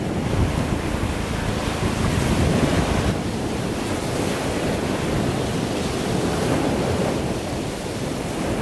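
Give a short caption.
Wind buffeting the microphone over the steady rush of sea waves, with no pitched sound.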